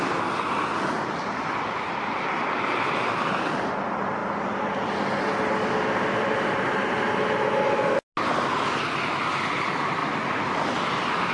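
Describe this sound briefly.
Heavy lorries driving past on a motorway.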